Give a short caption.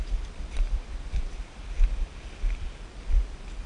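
Footsteps of two people walking through leaf litter on a forest trail, picked up as low thumps at a steady walking pace.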